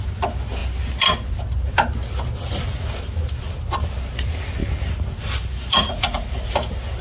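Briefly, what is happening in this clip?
Wrench working the nut off a sway bar end link: scattered, irregular metallic clicks and taps as the wrench is turned and repositioned.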